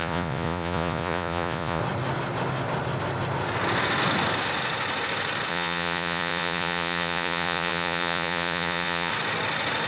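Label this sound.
hobbing machine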